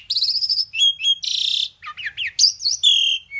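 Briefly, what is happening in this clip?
Asian pied myna singing.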